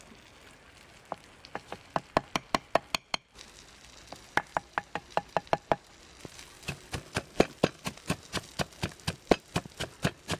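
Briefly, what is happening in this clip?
Wooden pestle pounding garlic, red chili and salt in a wooden mortar.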